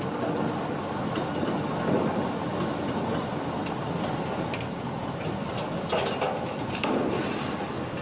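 High-reach demolition excavator working on a steel structure: its diesel engine runs steadily under scattered metal knocks and clanks from the attachment working the steel, with louder clanks about five and a half and six and a half seconds in.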